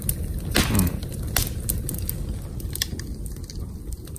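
Wood fire in a metal fire pit crackling over a low steady rumble of flame. Three sharp pops stand out, the loudest about a second in. They come from freshly added resinous pine popping and throwing sparks.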